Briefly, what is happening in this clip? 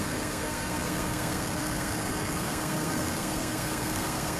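Tek-Sumo flying wing's electric motor and propeller heard from its onboard camera, running steadily with a constant whine over rushing air, at the 50% throttle its failsafe sets after the radio link is lost.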